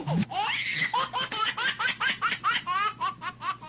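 High-pitched laughter in a quick run of short rising laughs, about five or six a second.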